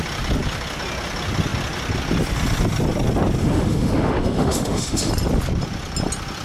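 Crane tow truck's engine running steadily under load, powering the crane as a car hanging in lifting straps is lowered to the ground. A few light clicks come about four and a half seconds in.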